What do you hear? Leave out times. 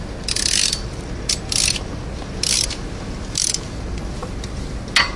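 Hand ratchet clicking in short, irregular runs, mixed with sharp clinks of metal tools, as a back pressure adapter is tightened into the exhaust manifold's O2 sensor port.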